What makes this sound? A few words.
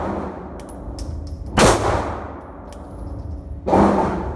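pistol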